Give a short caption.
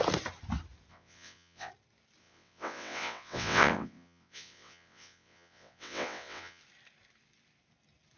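Plastic trash bags rustling and cardboard boxes being shifted by hand while rummaging through dumpster contents, in several separate bursts with short quiet gaps between.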